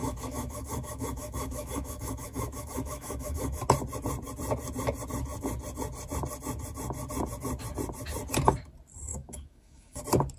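Fast, even back-and-forth strokes of a fine hand tool rasping on a small brass wire ring, stopping about eight and a half seconds in. A few light clicks follow.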